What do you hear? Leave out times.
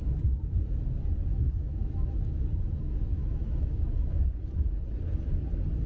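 Steady low rumble in the cabin of an Airbus A320-family airliner rolling out along the runway after landing and slowing toward the taxiway, with a few light clicks.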